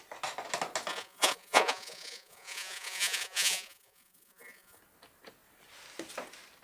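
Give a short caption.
Cordless drill driver driving screws into a pine frame.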